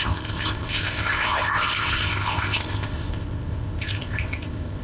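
Thin rice-flour batter pouring from a glass bowl into a non-stick pan, a liquid splashing sound that is strongest in the first few seconds and thins to a trickle and drips near the end. A short knock at the start.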